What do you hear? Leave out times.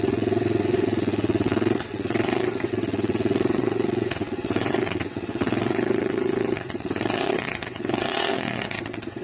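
Honda CT70 minibike's new 110 cc engine running, its sound rising and falling several times.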